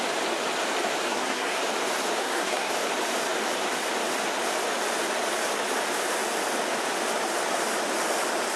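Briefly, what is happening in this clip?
Mountain stream rushing over rocks in small cascades.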